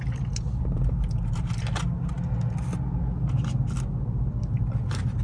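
Scattered crinkles and rustles of paper food liners as fries and wings are picked out of them by hand, over a steady low hum.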